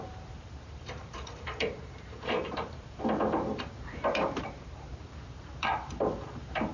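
Scattered faint clicks and clanks of metal parts and tools being handled on a steel sawmill trailer frame, in short irregular bursts with pauses between.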